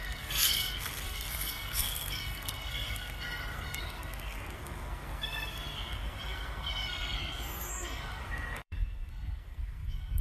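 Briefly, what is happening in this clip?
Several small songbirds chirping and calling in quick short notes over a low steady rumble.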